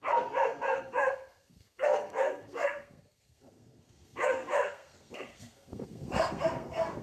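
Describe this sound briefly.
Saint Bernard puppy barking at a monkey, in five bursts of three or four quick barks each.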